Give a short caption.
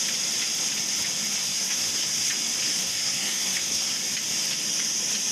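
Diesel-powered sawmill band saw running idle, not cutting: a steady, loud high hiss with faint regular ticking.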